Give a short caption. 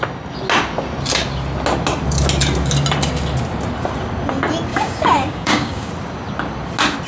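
A string of irregular sharp knocks and clicks from a child handling a plastic bag and things on a wooden picnic table, with a few brief bits of a child's voice.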